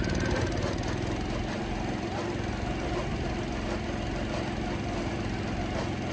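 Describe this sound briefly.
A Salsco round bale wrapper's small gas engine running steadily alongside a John Deere tractor's diesel engine at idle.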